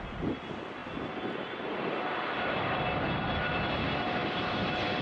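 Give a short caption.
Boeing 777-300ER's twin GE90 turbofans on arrival.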